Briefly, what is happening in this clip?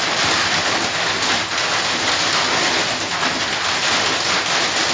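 Steady rain: an even hiss that keeps up without a break.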